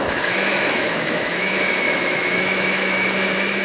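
Blender motor running steadily, pureeing diced butternut squash with milk and chicken stock into soup. It makes a constant whirring noise, with a high whine that settles in about half a second in.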